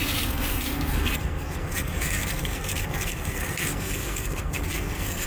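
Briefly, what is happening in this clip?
Soft scratching, rustling and small clicks of kittens nursing and crawling about on cardboard, over a steady low hum.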